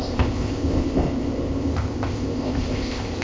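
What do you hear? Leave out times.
Electric commuter train running and slowing as it comes into its terminal station. The low wheel-and-track rumble fades steadily.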